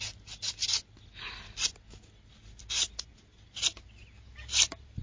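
Curved sickle blade slicing and shaving the fibrous top off a tender palmyra (toddy palm) fruit: an irregular series of short, crisp cutting strokes, the loudest near the end.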